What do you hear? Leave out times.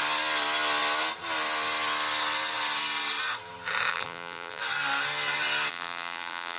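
Canary wood blank spinning on a wood lathe while a gouge cuts it from square to round.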